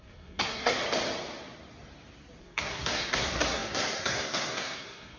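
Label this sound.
hammer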